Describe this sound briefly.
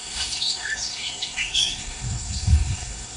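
Outdoor nature ambience with birds chirping.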